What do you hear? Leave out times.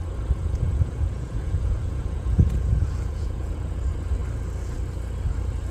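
Wind buffeting the microphone.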